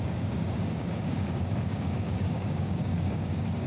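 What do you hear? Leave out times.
Cabin noise inside a Cessna 208B Grand Caravan in flight: its single turboprop engine and propeller running as a steady, loud, low drone, with a thin high-pitched whine held on top.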